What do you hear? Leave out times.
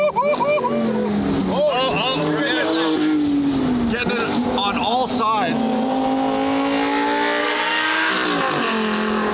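Sports car engines revving hard again and again.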